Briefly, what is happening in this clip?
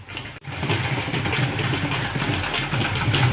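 Dhol drums beating a fast, dense rhythm.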